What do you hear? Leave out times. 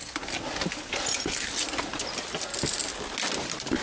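A hiker's gear jingling and clinking.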